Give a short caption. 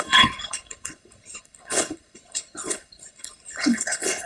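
Two people eating rice and dal by hand from ceramic plates: scattered wet chewing and lip-smacking clicks.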